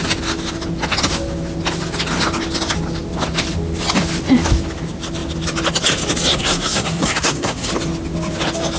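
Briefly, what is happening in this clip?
Light rustling, scraping and clicking of small photo cards being slid into plastic binder sleeve pockets by hand, over a faint steady hum.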